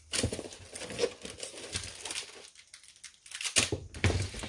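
Plastic packaging crinkling and rustling as it is handled, in irregular bursts: a short lull in the middle, then louder crinkling near the end.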